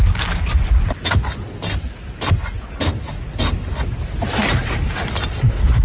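A long digging bar jabbed and scraped into hard, dry soil: a string of irregular short scrapes and knocks, with one longer scrape about four and a half seconds in.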